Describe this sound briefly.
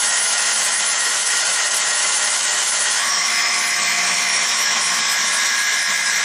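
Combination belt and disc sander running steadily with a motor hum, the muzzle end of an air gun barrel held against the spinning sanding disc and slowly turned, grinding the muzzle face flat and square. The grinding hiss shifts in tone a few times as the contact changes.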